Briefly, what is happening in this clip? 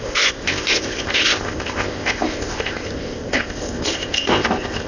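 Scattered metallic clinks, rattles and knocks as a fishing magnet's catch, a bicycle lock with the bicycle it belongs to, is pulled in and handled.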